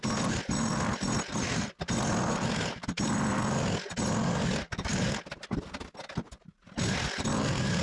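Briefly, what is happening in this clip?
Electric demolition hammer (jackhammer) chiselling through a concrete floor slab.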